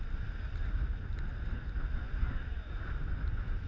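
Passenger boat under way, its engine and the water giving a steady rumble, with wind buffeting the microphone.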